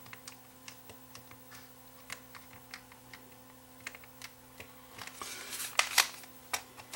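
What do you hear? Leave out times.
Rubber keypad buttons of a Samsung TV remote being pressed one after another as the freshly cleaned contacts are tested: soft, irregular clicks.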